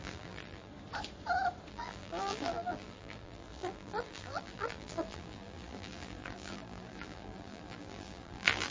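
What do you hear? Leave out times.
Five-week-old Airedale Terrier puppies playing and wrestling, giving short high-pitched whimpers and squeals in scattered bunches.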